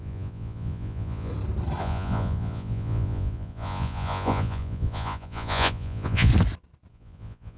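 A child's balance bike rolling down a gangway and across a concrete pontoon deck: a low rumble from the wheels that grows louder as it comes near, loudest as it passes close by about six seconds in, then cuts off suddenly.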